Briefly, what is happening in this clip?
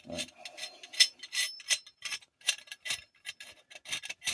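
Bearing puller being set up and wound by hand.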